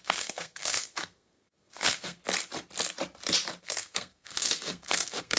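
Glossy slime squeezed and pressed by hand, making a rapid, dense run of crackling clicks and squelches, with a brief pause about one and a half seconds in.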